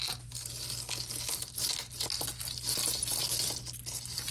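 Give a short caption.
Costume jewelry being rummaged through by hand: a continuous crinkling rustle with many small metal pieces clinking and ticking against each other.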